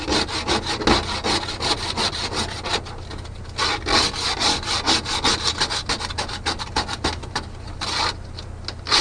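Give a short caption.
Plastic ice scraper scraping a sheet of ice off the truck's windows in quick repeated strokes, heard from inside the cab, pausing briefly a few times. Underneath, the 1982 GMC C30's engine runs steadily.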